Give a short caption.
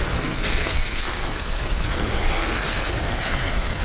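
Insects singing in one steady, high-pitched drone, faint, with a few soft brief knocks from walking and handling.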